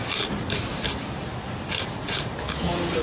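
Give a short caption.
A macaque chewing and biting food close to the microphone: a quiet run of sharp, irregular clicks and crunches.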